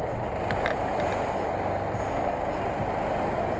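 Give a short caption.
Lada Niva engine running steadily under load as the 4x4 churns through a water-filled mud pit, with the rushing noise of its tyres throwing mud and water.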